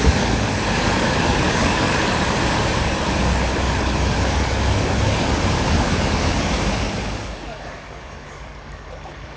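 A vehicle ploughing through deep flood water at a ford: a steady rush of splashing water with a low rumble under it, which drops away sharply about three-quarters of the way through.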